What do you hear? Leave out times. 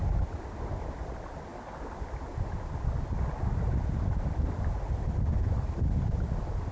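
Wind buffeting the camera microphone aboard a small sailboat under sail.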